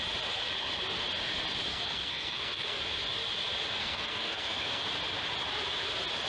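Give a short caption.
Freight train of boxcars and tank cars rolling steadily past a grade crossing: a continuous rumble of steel wheels on rail with a steady high-pitched hiss over it.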